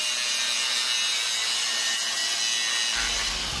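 Angle grinder running steadily against the steel rear axle housing, a continuous high-pitched grinding hiss as the disc cleans up the housing where the factory shock mounts were cut off.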